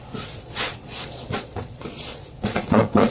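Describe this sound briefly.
Bread dough being rolled and pressed by hand on a wooden board, with soft rubbing throughout. The board knocks sharply against the counter.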